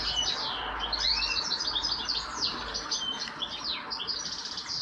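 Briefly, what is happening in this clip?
Caged finches, European goldfinches and their canary-cross mules, singing: a dense run of fast twittering phrases, chirps and trills from several birds at once. A faint steady hum lies beneath.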